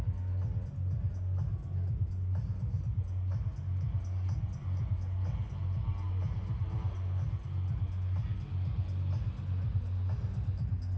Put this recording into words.
british motorcycle grand prix 2022 ... moto three free practice three ... bridge on wellington straight ... dpa 4060s clipped to bag to zoom h5 ... plus disco ...